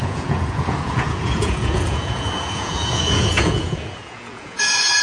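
Low-floor city tram running close by, with a dense, loud rumble of wheels on rail and street noise. The rumble drops away about four seconds in. Shortly after, a steady high-pitched tone starts suddenly.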